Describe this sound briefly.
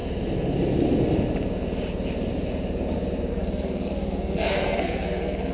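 Seibu 3000 series electric train standing at the platform with its onboard equipment humming steadily.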